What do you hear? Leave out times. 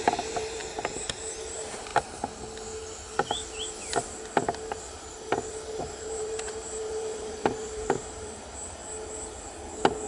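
Insects chirping in quick groups of high pips, with scattered sharp clicks over a faint low rumble.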